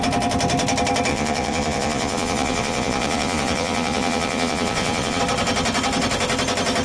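SSI S43 hydraulic breaker on a JCB 3DX backhoe hammering its chisel into rock with rapid, even blows. The machine's steady hum runs underneath.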